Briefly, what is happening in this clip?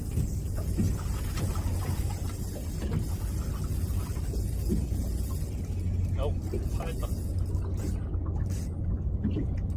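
A 200 hp outboard motor idling with a steady low hum, with wind and water noise over it.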